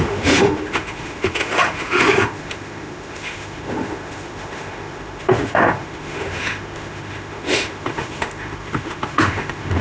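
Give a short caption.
Irregular clinks, knocks and scrapes of the rusty metal parts of a Lotus Elise S1 heater blower being handled and set down on a wooden workbench as it is taken apart.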